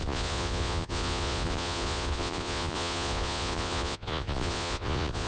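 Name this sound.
hiss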